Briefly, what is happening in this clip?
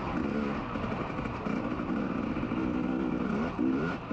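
300 cc two-stroke enduro motorcycle engine, ridden hard, revving up and down over and over as the rider works the throttle and gears on a gravel track, with wind rushing over the helmet microphone.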